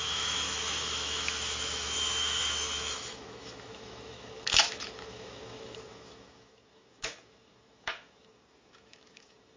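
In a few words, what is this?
electric motor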